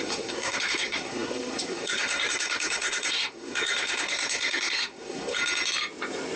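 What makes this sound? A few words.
blacksmith hammer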